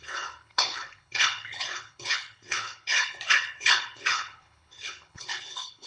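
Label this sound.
spoon on pan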